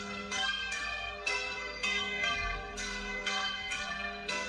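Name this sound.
church bell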